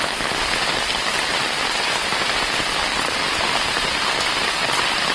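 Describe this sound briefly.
Steady rain falling on forest foliage: an even hiss made up of many fine drop ticks.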